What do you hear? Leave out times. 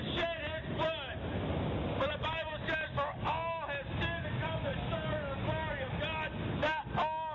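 A loud voice shouting in short, emphatic phrases over the noise of motorcycles and cars passing on the street.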